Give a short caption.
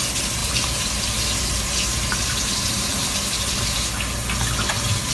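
Steady rushing water noise with a few faint clicks.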